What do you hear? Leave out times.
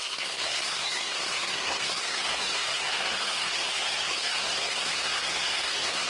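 Pieces of fish deep-frying in a large wok of hot oil: a loud, steady sizzle of bubbling oil.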